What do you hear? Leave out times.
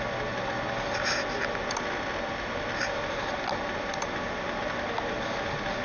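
Computer mouse clicking at irregular intervals, single clicks and quick pairs, over a steady electrical hum with a faint held tone.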